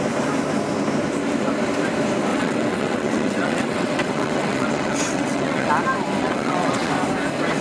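Cabin noise of a Boeing 737-800 taxiing, heard from a window seat over the wing: the steady drone of its CFM56 engines at idle, with passengers' voices mixed in.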